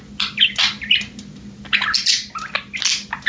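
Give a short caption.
Budgerigar chattering and chirping.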